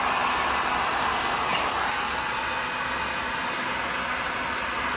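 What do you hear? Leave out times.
Heat gun blowing steadily as it heats window tint film along the top edge and corners of a car door glass.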